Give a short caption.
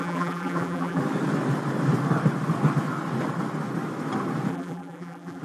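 Solid rocket booster noise picked up by the booster-mounted camera.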